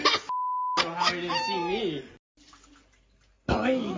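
People's startled voices, with a short steady censor bleep lasting about half a second, about half a second in, cutting over a word; after a quieter stretch the voices break in again suddenly near the end.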